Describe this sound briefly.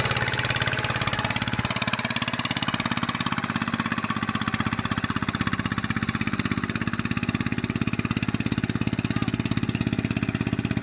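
Single-cylinder diesel of a Kubota ZT155 two-wheel walking tractor running hard under load, dragging a rice-laden trailer through deep mud with a fast, steady firing beat.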